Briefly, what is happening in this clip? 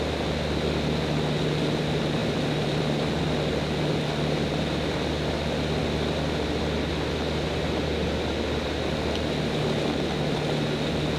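X-Air Hanuman ultralight's engine and propeller running steadily in cruise, heard from the cockpit as a low drone under a wash of wind noise.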